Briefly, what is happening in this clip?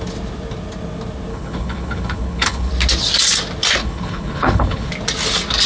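Pallet-wood boards being handled and laid on a wooden counter: a dozen or so sharp knocks and clatters of wood on wood, with a few brief scrapes of boards sliding, over a faint steady hum.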